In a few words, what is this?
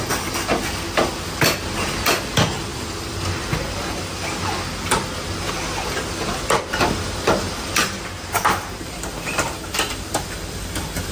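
metal clanking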